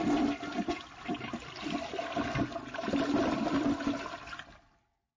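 Toilet flushing, a loud rush and gurgle of water over about five seconds, cut off abruptly into silence.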